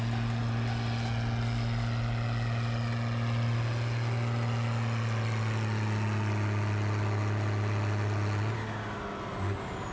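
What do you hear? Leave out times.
International Harvester 1455 XL tractor's diesel engine running hard at high, steady revs while it drags a tractor-pulling sled.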